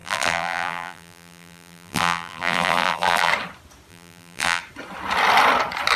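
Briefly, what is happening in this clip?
A vacuum cleaner's wheeled floor head pushed and pulled across a wooden floor in three short sliding strokes, each starting with a sharp knock; no motor is heard running.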